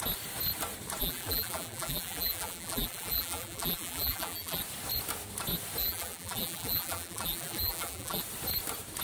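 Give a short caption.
Automatic KN95 mask-making machine running at production speed: a dense, steady clatter of quick mechanical clicks and knocks.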